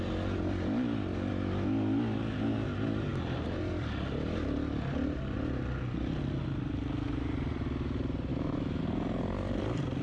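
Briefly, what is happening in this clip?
Dirt bike engine running as the bike is ridden, its note rising and falling with the throttle.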